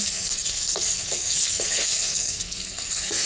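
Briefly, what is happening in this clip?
Fish pieces sizzling in hot oil in a kadai, with a metal spatula scraping and clicking against the pan as the fried pieces are lifted out.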